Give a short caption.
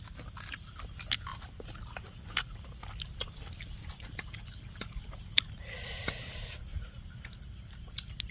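Close-up crunching and chewing of crisp, young green ambarella fruit, with many short, sharp bites scattered through.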